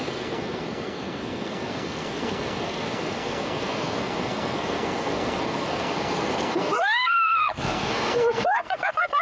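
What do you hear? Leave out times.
Steady wash of surf on a beach.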